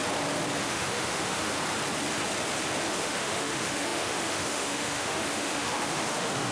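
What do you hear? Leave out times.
20 TPH industrial wood chipper and its rotary mesh screen running: a loud, steady rushing noise with a faint steady hum underneath.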